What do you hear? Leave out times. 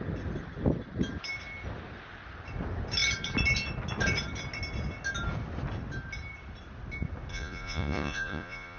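Wind chimes ringing in irregular, scattered strikes in gusty wind, with wind rumbling on the microphone in pulses.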